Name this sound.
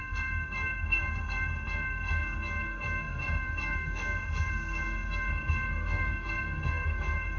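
level crossing bell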